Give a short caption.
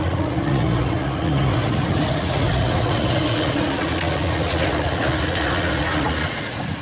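Small mini pickup truck's engine idling steadily.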